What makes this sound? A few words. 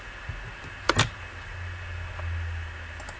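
computer mouse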